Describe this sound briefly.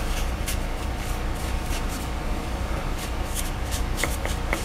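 Paintbrush bristles dabbing and scratching paint onto a sculpted model tree: an irregular run of small scratchy ticks, heard over a steady low hum.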